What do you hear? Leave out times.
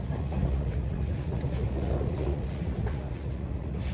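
415-series electric multiple unit running along the track, heard from inside the cab: a steady low rumble of wheels and running gear with a few sharp clicks.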